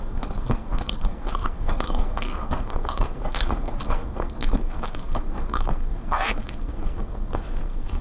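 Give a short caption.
Close-miked biting and chewing of a chocolate-glazed doughnut topped with crunchy pieces: repeated crisp crunching of the topping over the soft dough and glaze.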